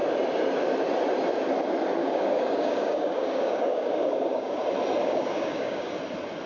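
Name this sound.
train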